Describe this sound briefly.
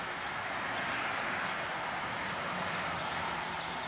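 Outdoor ambience: a steady rushing background noise that swells a little and fades, like distant traffic.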